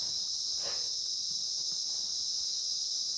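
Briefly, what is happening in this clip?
Insects shrilling in a steady, high-pitched chorus, with a couple of faint knocks.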